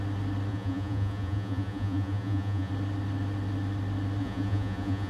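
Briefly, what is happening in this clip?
Electric potter's wheel running at a steady speed: an even, low motor hum while a wet clay cylinder is being pulled up on it.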